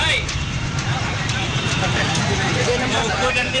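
Voices talking, which the recogniser did not write down, over a steady low rumble of outdoor background noise.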